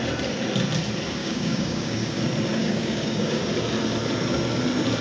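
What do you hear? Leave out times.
H0-scale model trams running on the layout track: a steady mechanical running noise of small motors and wheels on rail.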